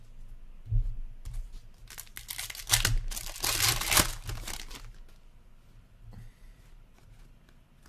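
Foil trading card pack wrapper torn open and crinkled by hand: a loud crackling tear about one and a half seconds in lasting a few seconds, then softer, scattered crinkles of the wrapper.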